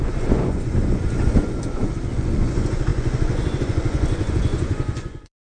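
Suzuki GSX-R150's single-cylinder engine running as the motorcycle is ridden along, under heavy wind noise on the microphone. The sound cuts off abruptly near the end.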